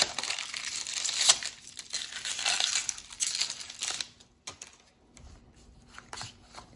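Foil wrapper of a Pokémon card booster pack crinkling and tearing as it is ripped open, for about the first four seconds. Then only faint soft ticks as the pulled cards are fanned through by hand.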